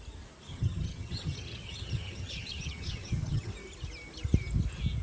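A bird chirping in a quick run of short, high notes that slide downward, over irregular low thumps.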